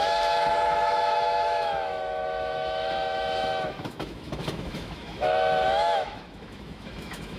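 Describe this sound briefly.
Steam whistle of No. 93, a 2-8-0 Consolidation steam locomotive, blowing a chord of several notes in a series of blasts, heard from the rear of the train: two brief toots.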